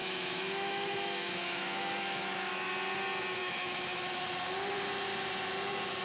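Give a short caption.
Suzuki GSX-R inline-four motorcycle engine held at steady revs for a long stretch.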